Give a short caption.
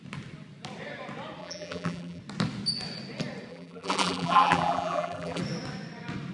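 A basketball is dribbled on a hardwood gym floor, bouncing sharply again and again, with short high sneaker squeaks.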